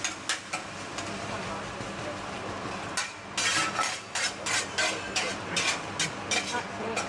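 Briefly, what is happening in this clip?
Metal teppanyaki spatulas clicking and scraping on a steel griddle as fried rice is chopped, spread and turned.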